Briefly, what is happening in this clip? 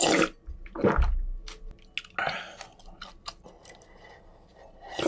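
Close-miked eating sounds: wet chewing with sharp lip smacks and clicks.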